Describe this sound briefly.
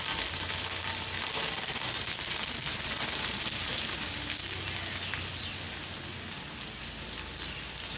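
An egg frying in oil on a hot flat pan.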